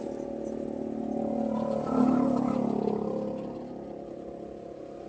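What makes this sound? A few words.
car engine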